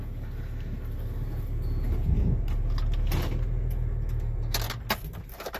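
Jeep engine running at low speed on a rough dirt trail, heard from inside the cab. The rumble grows a little louder about halfway through and eases off near the end, with a few sharp knocks in the second half.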